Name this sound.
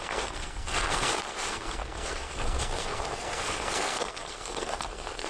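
handling noise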